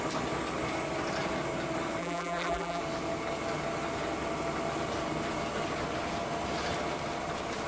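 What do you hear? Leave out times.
Alexander Dennis Enviro400 double-decker bus driving, heard from inside on the lower deck: a steady whine from the drivetrain over engine and road noise.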